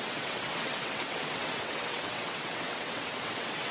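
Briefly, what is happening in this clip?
Forest stream rushing steadily, a continuous even wash of water noise, with a thin steady high-pitched tone running over it.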